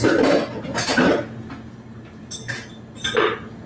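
Blender parts and other kitchenware clattering and clinking on a counter as a disassembled blender is gathered and set up: several separate knocks, the loudest near the start and a sharp one about three and a half seconds in.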